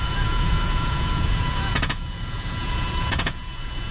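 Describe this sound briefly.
Bursts of machine-gun fire over the steady turbine whine and rotor noise inside a UH-60 Black Hawk's cabin.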